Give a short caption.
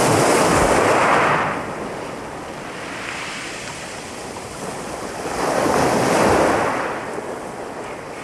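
Small sea waves breaking on a pebble beach.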